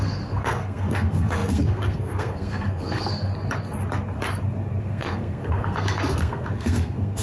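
Scattered light clicks and taps, a few a second, from a puppy's play with a lint roller on a shag rug, over a low steady hum.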